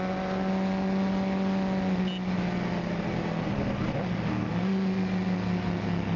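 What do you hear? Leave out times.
Suzuki GSX-R750 inline-four engine pulling hard from a standstill.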